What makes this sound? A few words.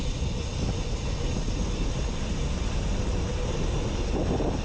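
wind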